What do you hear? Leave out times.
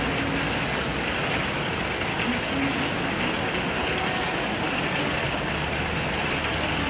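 Heavy tropical rain pouring steadily onto wet pavement and puddles, a dense, even hiss with no let-up.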